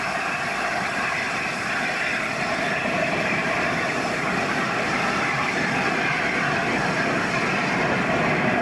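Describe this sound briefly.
Steam-hauled train moving past behind an LNER A4 Pacific locomotive: a steady, loud rushing noise of the train on the move, with no distinct exhaust beats.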